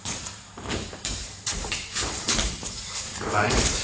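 Feet stepping in and shuffling on dojo training mats during a repeated shooting (penetration-step) drill, a run of short soft thuds and scuffs about every half second. A man's voice calls "Rein" near the end.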